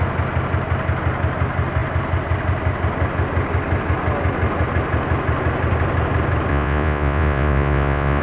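The 1924 Kissel truck's four-cylinder Durant engine idling steadily just after a cold start on the choke, with an even low beat.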